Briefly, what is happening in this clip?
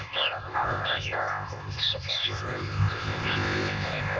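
Young chickens calling.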